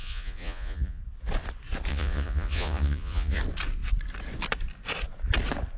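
A hiker's footsteps while walking up the mountain trail: an irregular run of steps and clicks, over a steady low rumble on the microphone.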